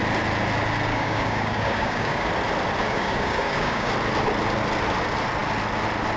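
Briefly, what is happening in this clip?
Red two-stage snowblower's small engine running steadily while it clears snow.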